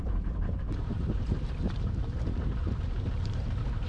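Wind buffeting the microphone: a steady low rumble with a light rushing haze above it.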